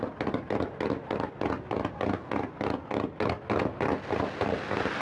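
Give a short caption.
Fireworks display: scattered bangs of bursting shells.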